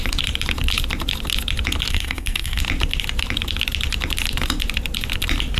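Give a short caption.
Steady typing on a Mint Portico gasket-mounted custom mechanical keyboard with lubed and filmed Tealios v2 linear switches and an FR4 plate.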